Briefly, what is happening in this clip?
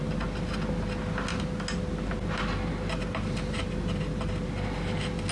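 Soldering a wire onto an LED chip's pad: about half a dozen faint, scattered small clicks and ticks from the iron and the wire being worked, over a low steady hum.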